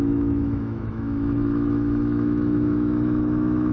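Engine of a Rokot Highlander 250 cc enduro motorcycle running under way at steady revs, with a brief dip about a second in.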